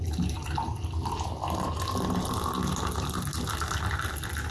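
Hot ginger milk tea pouring in a stream from a thermos flask into a ceramic mug, a steady splashing trickle whose pitch rises as the mug fills.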